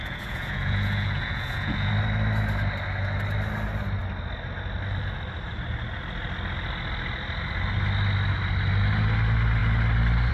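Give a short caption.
Heavy diesel truck engines under load as a 1985 Kenworth W900B wrecker tows a dump truck.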